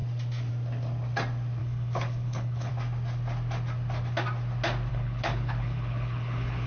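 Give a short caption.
A steady low hum with scattered light clicks and clinks of hard objects being handled.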